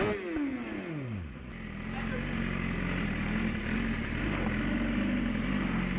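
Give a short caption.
BMW S1000RR inline-four engine.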